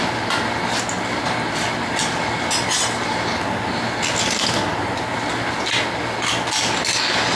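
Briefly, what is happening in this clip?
Eating noises.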